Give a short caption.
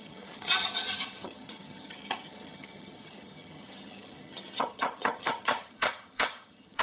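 Kitchen knife slicing avocado on a plastic cutting board.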